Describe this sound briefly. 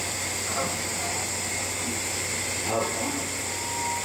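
Steady electrical hiss with a low mains hum and a thin high whine from a live public-address system, with faint scattered voices now and then.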